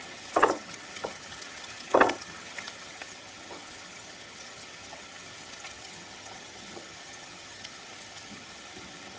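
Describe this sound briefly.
Chopped onions frying in oil in a nonstick pan: a steady sizzle.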